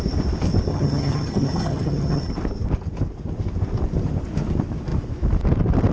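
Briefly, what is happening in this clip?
Strong wind buffeting the microphone on a sailing yacht under way, over the rush of a choppy sea, with a few scattered knocks.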